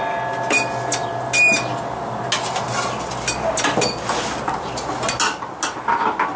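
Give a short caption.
Sheet-metal parts of a kerosene heater clinking and knocking as the burner assembly is handled and set onto the heater base.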